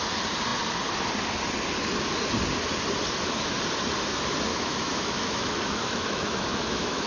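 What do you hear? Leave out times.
Waterfall pouring steadily: a constant, even rush of falling water.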